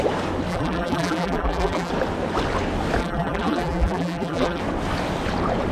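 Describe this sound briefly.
Wind buffeting the microphone over choppy sea water lapping and splashing against a sea kayak's hull, with many small scattered splashes and drips.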